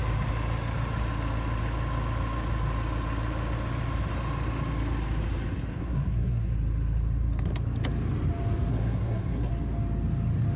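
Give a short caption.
1986 Porsche 944 Turbo's turbocharged 2.5-litre inline-four idling steadily after a cold start, with a faint high whine over the hum.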